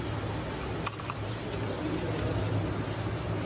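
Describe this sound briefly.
Steady hiss-like background noise with a low hum, like a fan running.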